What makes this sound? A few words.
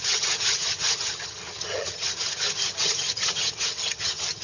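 hand saw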